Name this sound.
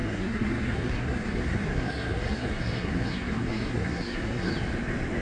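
bird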